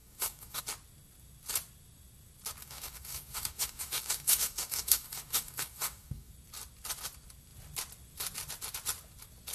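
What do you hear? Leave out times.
Plastic 7x7 Rubik's cube being turned fast, its layers clicking and clacking in quick irregular runs.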